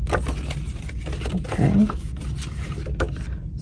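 Cut cardstock petal shapes rustling and flexing as they are handled and unfolded: a scatter of light crinkles and small clicks.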